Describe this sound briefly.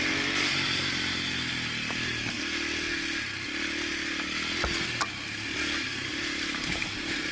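Yamaha TTR125's small single-cylinder four-stroke engine running under way on a dirt trail, its pitch rising and falling again and again as the throttle opens and closes, over a steady hiss.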